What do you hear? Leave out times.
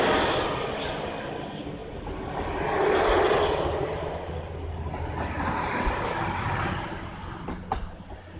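KiHa 183 series diesel express train idling.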